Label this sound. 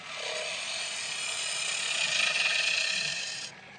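wood lathe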